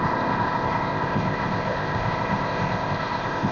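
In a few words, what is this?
food processor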